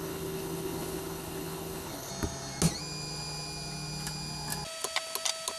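A 3D printer running, its stepper motors humming and whining at steady pitches that shift abruptly as the print head changes moves. A single sharp click comes about two and a half seconds in. In the last two seconds the hum gives way to one steady tone with a rapid run of irregular clicks and ticks.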